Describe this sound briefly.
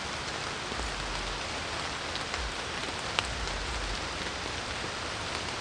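Steady rain falling in woodland, with many sharp individual drop hits.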